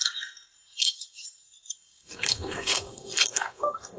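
A small knife cutting through the thick skin of a dragon fruit (pitaya) as it is sliced around the middle. The cuts are faint and crisp: one sharp click about a second in, then a few more short cuts and clicks near the end.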